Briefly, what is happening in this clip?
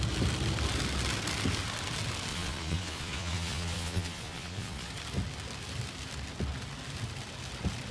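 Heavy rain falling on a car's roof and windshield, heard from inside the moving car: a dense hiss of drops with scattered small ticks over a steady low rumble.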